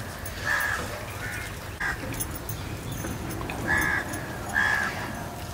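A bird calling in the background: about five short calls, spaced a second or so apart.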